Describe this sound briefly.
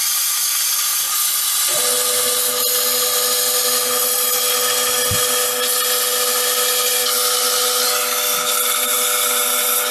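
Razorcut 45CNC plasma cutter's machine torch cutting steel plate on a Langmuir Crossfire Pro CNC table: a steady hiss from the plasma arc.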